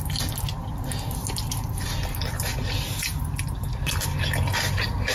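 A person chewing fried fish: a scattered run of small clicks and soft crunches from the mouth.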